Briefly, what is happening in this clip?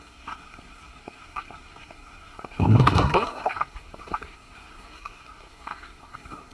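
Swimming-pool water sloshing and gurgling.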